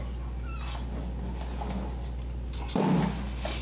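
Steady low electrical hum of room tone, with one short loud vocal sound, a grunt- or bark-like utterance, about three seconds in.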